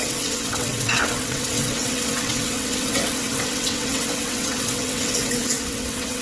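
Chopped onion sizzling in hot oil in a frying pan: a steady hiss with scattered small crackles, over a faint steady hum.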